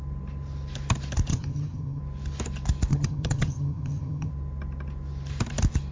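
Computer keyboard keys clicking in short clusters: a couple of keystrokes a little over half a second in, a quick run of them around three seconds, and a few more near the end, over a steady low hum.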